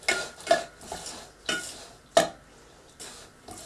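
Flat metal spatula scraping and knocking against a stainless steel mixing bowl while stirring gram flour into a mashed vegetable mixture: a run of short scrapes, the sharpest about two and a half seconds in, softer ones near the end.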